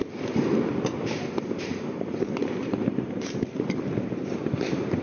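Many firecrackers bursting at once in a dense, continuous crackle, with louder sharp bangs standing out about once a second.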